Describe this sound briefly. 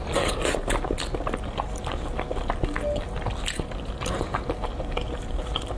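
A person biting and chewing glazed grilled eel close to a clip-on microphone: irregular wet mouth clicks and smacks.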